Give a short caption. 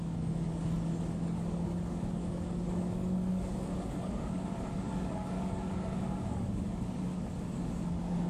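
Mitsubishi Lancer Evolution X's turbocharged 2.0-litre four-cylinder engine heard from inside the cabin while lapping a race track, its note climbing steadily under throttle.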